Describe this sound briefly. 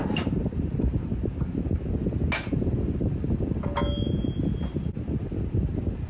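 Steel parts knocking and clanking as a suspension control arm and press adapter cups are handled on a shop press.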